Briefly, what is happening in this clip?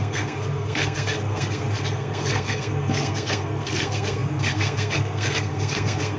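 Pestle grinding bird's-eye chillies, salt, sugar and shrimp paste in a small cobek mortar.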